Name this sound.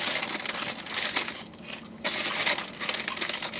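chip chewing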